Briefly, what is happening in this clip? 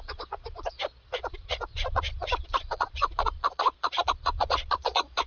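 Chukar partridges calling in long, continuous runs of rapid clucking notes. Wind buffets the microphone throughout.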